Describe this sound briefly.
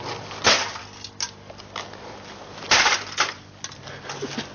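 Sledgehammer blows smashing a desktop PC's sheet-metal case on concrete: repeated heavy impacts at irregular intervals, with metal crunching and loose parts clattering and tinkling.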